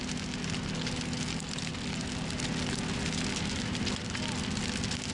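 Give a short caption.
A burning house crackling and popping as it burns fully involved, over the steady low drone of fire apparatus engines running.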